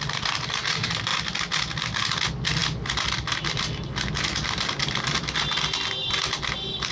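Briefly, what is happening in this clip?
Plastic 3x3 speed cube being turned quickly in the hands, its layers clicking in a rapid, uneven patter.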